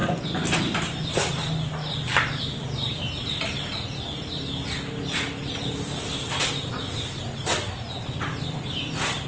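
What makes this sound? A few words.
hand tools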